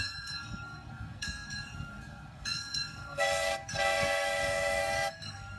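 Ride-on farm train's locomotive running with a low rumble while its bell rings about once a second. About halfway through, its horn sounds a short blast and then a longer blast of several notes together.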